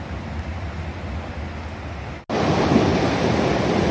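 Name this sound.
outdoor ambience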